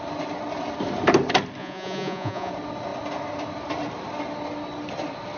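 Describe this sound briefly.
Steel roll-forming machine running with a steady, multi-toned machine hum.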